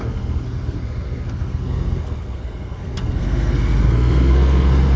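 GMC Sierra Z71 pickup's V8 engine and exhaust rumbling as the truck drives in circles, growing louder past the halfway point as it comes close. One sharp click about two and a half seconds in.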